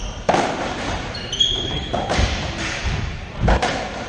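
Racquetball rally: the ball smacks off racquet strings and the court walls several times, ringing in the enclosed court, with sneakers squeaking briefly on the hardwood floor twice.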